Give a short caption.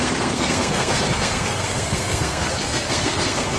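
Narrow-gauge steam train of coaches rolling away over the track, its wheels clicking and clattering over the rail joints. The sound is loudest early and slowly fades as the train draws off.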